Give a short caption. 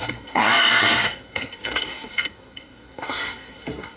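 Scattered light clicks and knocks of things being handled on a countertop.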